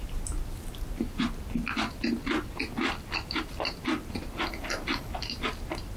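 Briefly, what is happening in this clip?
Close-miked chewing of a crunchy chocolate tart crust with cream filling.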